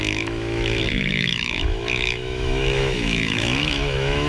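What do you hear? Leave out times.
Mini dirt bike engine heard from on the bike, revving hard while racing.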